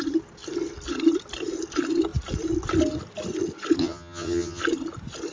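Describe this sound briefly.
Cow being milked by hand into a pail.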